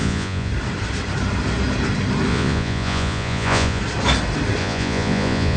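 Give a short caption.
Coal train's hopper wagons rolling past close by: a steady rumble of steel wheels on the rails.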